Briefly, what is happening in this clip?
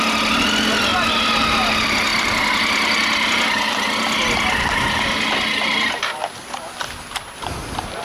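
Motorcycle engine running at walking pace.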